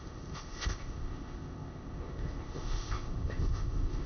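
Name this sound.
box handling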